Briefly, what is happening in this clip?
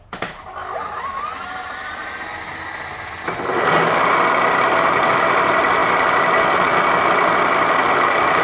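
Vertical milling machine: a few small clicks and a knock.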